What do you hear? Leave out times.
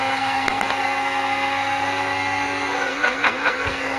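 Electric blade coffee grinder running, milling coarse oat flakes, cloves and vanilla sugar into a fine flour.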